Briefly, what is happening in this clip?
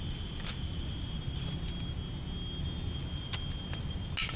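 Forest insects, such as cicadas or crickets, keep up a steady chorus of high, thin tones.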